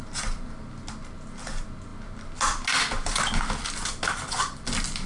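A sealed hockey card box being opened and packs handled: rustling and tearing of wrapper and cardboard, with two sharp crackles a little over two seconds in.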